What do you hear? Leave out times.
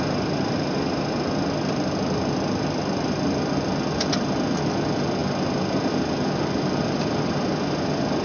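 Steady flight-deck noise of a Boeing 737-300 taxiing in at idle: engine and air-conditioning hum with a constant high whine.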